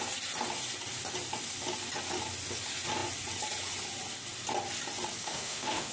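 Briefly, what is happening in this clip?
Chopped onions with ginger-garlic paste sizzling in oil in a stainless steel kadai, while a slotted steel spoon scrapes and clinks against the pan as they are stirred and sautéed until soft.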